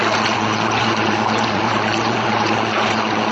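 Motorboat engine running with a steady low hum under the rush and splash of water along the hull.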